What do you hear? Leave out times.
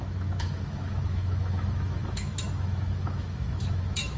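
A steady low hum.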